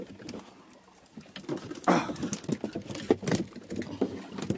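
Irregular knocks, slaps and taps on a small fishing boat, sparse at first and coming thick and fast from about one and a half seconds in.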